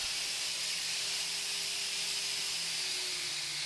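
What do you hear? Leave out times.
CNC router spindle spinning a 3D-printed impeller fan at 24,000 rpm: a steady whine over a strong airy hiss from the fan, quite a lot louder than the previous fan design.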